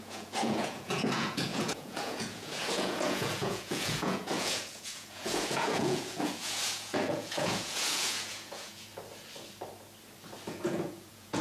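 Cardboard box flaps and plastic packaging rustling and crinkling as a corded power tool is unpacked, with scrapes and knocks from handling the box and tool, and one sharper knock near the end.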